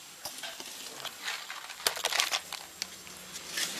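Small metal upholstery hardware being handled: scattered clicks and light rattling as tacks and a small box of staples are picked up, with one sharp click about two seconds in.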